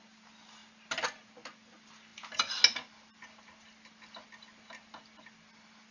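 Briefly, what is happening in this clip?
Glass baking dish knocking and clinking against a gas stove's metal grates as it is handled: a few sharp clinks.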